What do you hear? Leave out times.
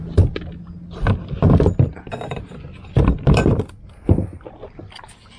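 Kayak on the water: a run of knocks and water noise against the hull.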